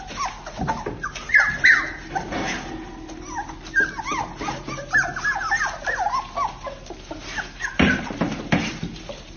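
A litter of young puppies whimpering and squealing, many short high squeaks overlapping for several seconds. A couple of sharp knocks come about seven and a half seconds in.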